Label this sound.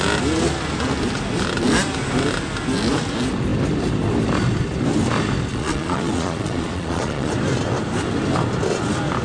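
dirt bike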